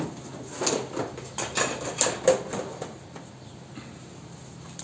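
Light, irregular clicks and knocks of small items being handled on a workbench, dying away about three seconds in.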